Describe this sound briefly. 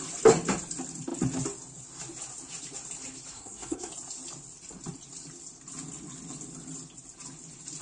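Water running from a kitchen tap into the sink as a plastic cheese mould is rinsed, with repeated knocks and clatter of the mould being handled.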